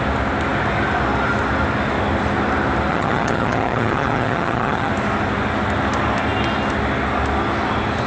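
Steady background vehicle noise, a constant drone with a low hum, with faint scattered light ticks over it.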